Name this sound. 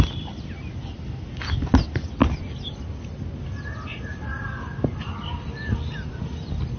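cricket bat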